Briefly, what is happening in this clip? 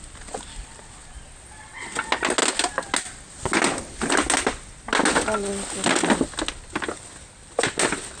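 Leaves and broken tree branches rustling and crackling right against the microphone as someone pushes through fallen branches.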